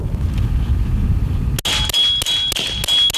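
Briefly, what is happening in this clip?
Suppressed 9mm handgun fired through a Griffin Armament Revolution 9 suppressor in its short K configuration, in two rapid strings of about ten shots each.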